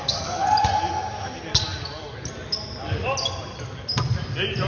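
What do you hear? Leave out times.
A basketball bouncing on a hardwood gym floor during play, with players' voices calling out across the court.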